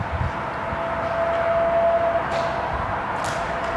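Hand-held orange smoke grenade hissing steadily as it burns, with a thin whistling tone running through it that is loudest in the middle. Two brief sharper hisses come near the end.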